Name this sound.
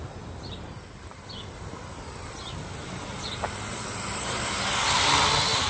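quadcopter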